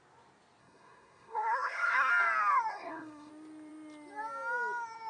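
Two cats yowling at each other in a threat standoff before a fight. A long, loud yowl rises then falls about one and a half seconds in. A lower drawn-out moan follows, then a second wavering yowl that slides down in pitch near the end.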